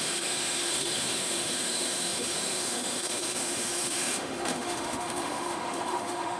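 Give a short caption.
Timbery M100 band sawmill blade running through a log on a very thin pass that takes off mostly bark.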